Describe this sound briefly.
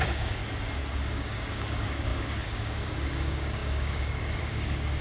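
Low, steady rumble of a diesel-hauled freight train heard from a distance after it has passed.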